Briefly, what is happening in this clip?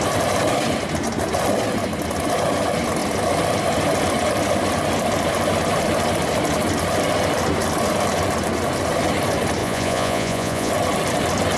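Supercharged engine of a custom 1951 Chevy pickup running loud and steady at idle.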